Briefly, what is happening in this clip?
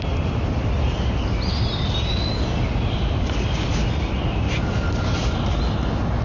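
Outdoor background: birds chirping now and then over steady low background noise.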